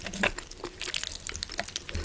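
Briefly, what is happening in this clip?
Close-miked chewing of spaghetti carbonara with sausage: a steady stream of small mouth and lip clicks.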